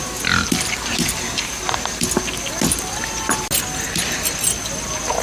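Round hand-held stone knocking peeled garlic cloves against a flat stone grinding slab to crush them: a series of about six sharp, separate knocks at an uneven pace, the loudest near the middle.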